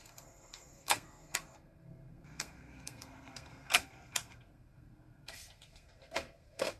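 Bang & Olufsen VX5000 VHS VCR's tape transport mechanism clicking and clunking as it stops, unthreads the tape and ejects the cassette: about eight sharp mechanical clicks spread over several seconds, the loudest about halfway, with a faint motor whir in between.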